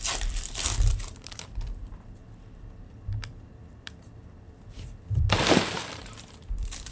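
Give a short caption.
Foil wrappers of Topps baseball card packs crinkling and being torn open, in several bursts with short pauses between.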